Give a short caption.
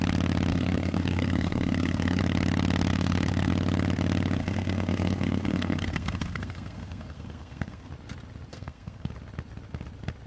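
Harley-Davidson Forty-Eight's air-cooled 1200 cc V-twin running through Vance & Hines pipes: a steady, loud exhaust note at a constant speed.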